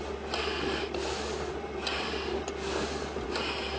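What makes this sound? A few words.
breathing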